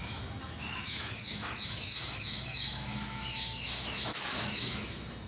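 Indian ringneck parakeets chirping in a quick run of short falling notes, about three a second, then a short loud rustling burst about four seconds in.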